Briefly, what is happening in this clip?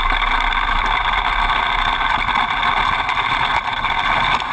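Soft knocks and handling noises.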